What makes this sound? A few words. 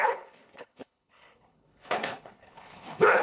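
dog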